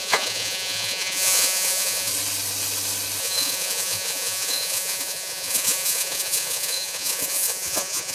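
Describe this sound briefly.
Butter melting and sizzling in hot oil in a frying pan, a steady frying hiss. A few sharp clicks.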